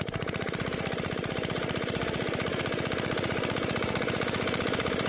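Loud, steady, very rapid mechanical hammering, many strokes a second, that cuts off suddenly at the end.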